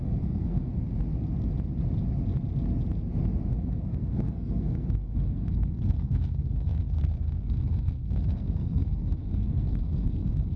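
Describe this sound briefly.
Airbus A320 cabin noise in flight: a steady low rumble of airflow and jet engines, with faint tones coming and going and a faint high whine joining in the later part.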